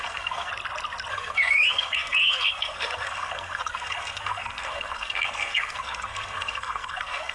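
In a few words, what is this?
thrush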